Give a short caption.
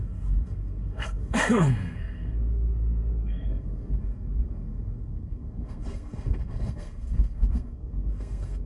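Road and engine noise inside a moving car: a steady low rumble with scattered light clicks.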